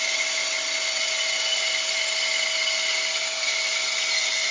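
Bandsaw running and cutting through a block of walnut, a steady whine. It stops abruptly about four and a half seconds in.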